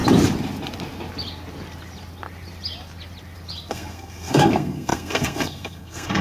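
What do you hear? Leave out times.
Irregular knocks and thuds on the steel bed and rails of a pickup truck as a man moves about in it, handling sacks and climbing. There are faint bird chirps in the quieter moments between.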